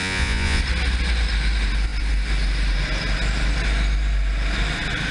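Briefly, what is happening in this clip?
Racing kart motor running hard through a lap. Its pitch rises several times as the kart accelerates out of corners.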